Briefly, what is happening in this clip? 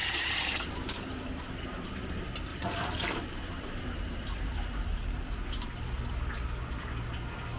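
Tap water running into a small metal pot holding eggs, filling it.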